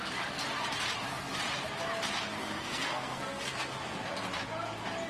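Mine-cart style coaster car rolling along its steel track with a repeated clacking, over the voices of a fairground crowd.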